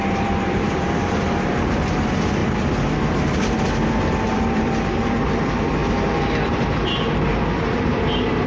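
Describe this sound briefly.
Cabin noise inside a moving Scania articulated bus: a steady drone of engine, drivetrain and road.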